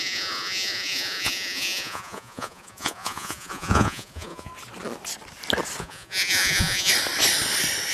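A long hiss, then scattered clicks and knocks as a paperback comic book is handled, and a second hiss near the end as a page is turned.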